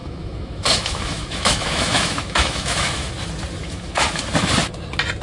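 Four sharp knocks or strikes, unevenly spaced over about three and a half seconds. The loudest comes about four seconds in and is followed by a brief noisy rustle.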